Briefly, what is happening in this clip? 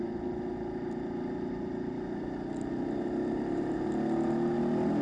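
Formula Vee racing car's air-cooled Volkswagen flat-four engine running hard, heard onboard.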